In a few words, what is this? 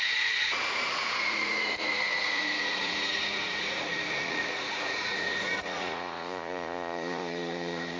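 aircraft engine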